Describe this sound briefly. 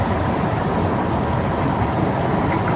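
Loud, steady rushing noise with a rapid, even ticking on top, coming through a video-call participant's open microphone.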